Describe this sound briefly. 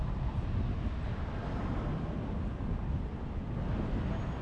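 Steady low rumble of wind on the microphone mixed with street traffic noise while riding.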